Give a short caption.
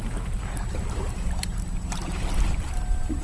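Wind rumbling on the microphone over choppy water around a small boat.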